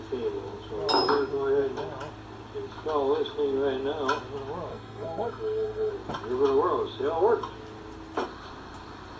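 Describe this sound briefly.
Steel parts of a hand winch and its cable clinking and knocking as they are handled on a wooden trailer bed.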